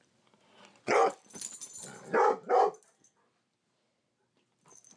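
Dog barking during play: one bark about a second in, then two quick barks close together.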